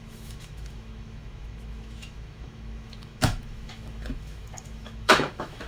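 Low steady hum, broken by two short sharp handling sounds from trading cards and their packaging being handled: one about three seconds in and a louder one near the end.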